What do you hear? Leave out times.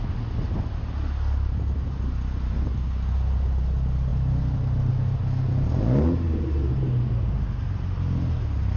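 Car engine running steadily while driving.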